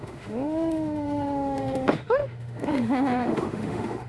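A young child's voice vocalizing without words: a long held 'aah' that sags slightly in pitch, a short rising squeal, then a wobbling, trilled sound.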